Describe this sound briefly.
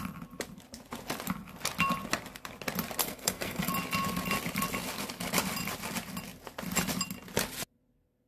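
Foil-lined snack bag crinkling and rustling as puffed-rice and peanut clusters are poured out, the pieces clicking and tapping against a glass bowl.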